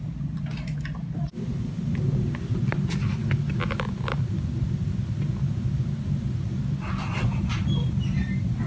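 Low, steady indoor hum of room noise, with a few faint clicks and some faint scattered sounds near the end.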